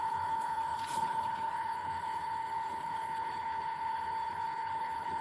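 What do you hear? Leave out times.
Small battery-powered honey suction pump whining steadily as it draws stingless-bee honey out of the hive's honey pots through a hose.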